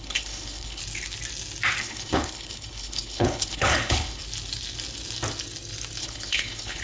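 Butter sizzling in a hot pan as two eggs are cracked into it and begin to fry. Several sharp eggshell cracks and taps stand out over the sizzle, the loudest about halfway through.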